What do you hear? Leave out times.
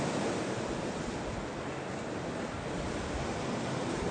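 Ocean waves washing, a steady noisy hiss that swells and eases slowly, with wind on the microphone.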